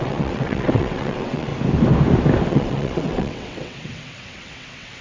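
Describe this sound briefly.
Steady rain hissing, with two rolls of thunder.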